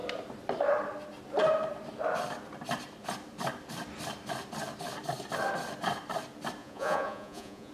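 Oil filter housing cap of a Range Rover Sport 3.0 diesel being screwed back into its housing: scraping and rubbing of the threads, with a run of quick, evenly spaced clicks in the middle.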